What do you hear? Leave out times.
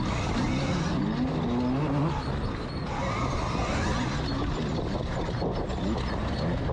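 Electric KTM dirt bike ridden on a dirt motocross track: a steady rush of wind and tyre noise, with a pitched drone that repeatedly rises and falls in pitch.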